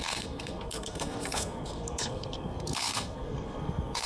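Go stones clicking and rattling against each other and the wooden board as a handful is cleared off the board. There are a series of sharp clicks, with a longer rattle just before three seconds in.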